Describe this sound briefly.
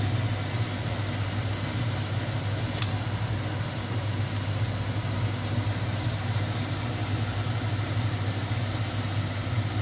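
Steady low hum with an even rushing noise over it, from the gas stove and kitchen while oil heats in a wok, with no sizzling from the oil yet.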